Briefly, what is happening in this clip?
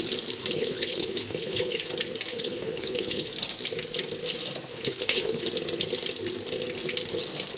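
Kitchen tap running into a stainless steel sink.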